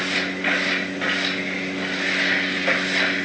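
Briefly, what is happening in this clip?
Broom bristles sweeping a hard floor in short repeated swishes.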